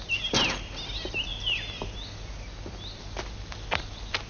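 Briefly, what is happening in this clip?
Small birds chirping in short, high, twittering calls, with scattered clicks and knocks as an old wooden window frame is handled.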